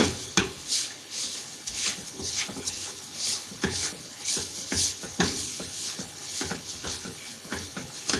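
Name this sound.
spatula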